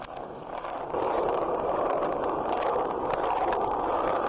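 Skateboard wheels rolling over concrete: a steady rolling noise that gets louder about a second in, with a few light clicks over it.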